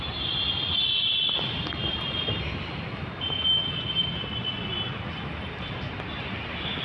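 Outdoor background noise: a steady low rumble with a thin high-pitched whine that comes and goes, loudest about a second in.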